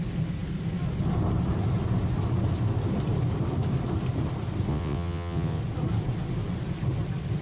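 Thunder rumbling, swelling about a second in and slowly easing off, with rain falling and scattered drops ticking close by.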